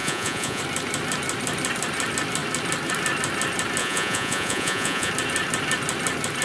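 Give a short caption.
Juki sewing machine stitching, chain piecing quilt fabric.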